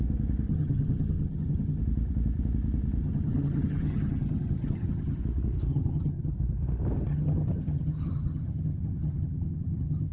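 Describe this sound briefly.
Can-Am ATV engine running while riding.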